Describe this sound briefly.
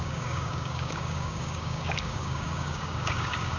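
Hands squelching and sloshing through wet mud and shallow water, with a few short sharp clicks and splashes.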